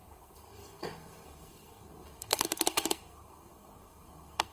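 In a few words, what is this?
clicks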